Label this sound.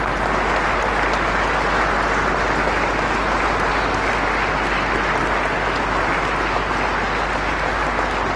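applause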